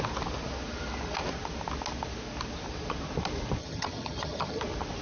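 Scattered small sharp clicks and taps of hard parts being handled, three of them louder, as a rivet and washer are worked into place through a hard suitcase shell.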